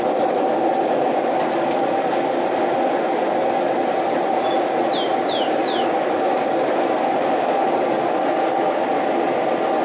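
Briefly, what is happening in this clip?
Steady rushing noise of an air-blown forge fire, heating a steel part red-hot for bending.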